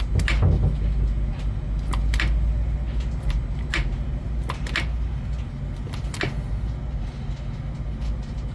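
Scattered light metallic clicks and knocks from hand work on a Caterpillar 3208 diesel's valve train: the rocker arm is pressed and the adjusting screw turned while the valve lash is set against a dial indicator. A steady low hum runs underneath.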